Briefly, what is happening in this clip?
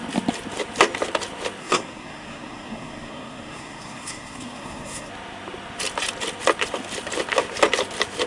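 Hands kneading liquid seasoning into a tub of ground venison and pork: scattered wet squishes and slaps in two flurries.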